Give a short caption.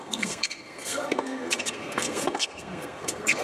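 Tennis arena crowd murmuring and talking between points, with sharp clicks of a tennis ball bouncing on the indoor hard court before a serve.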